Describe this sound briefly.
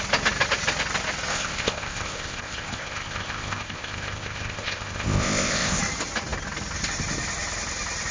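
Land Rover Defender Tdi turbodiesel engine running under load as the ute crawls over rocks.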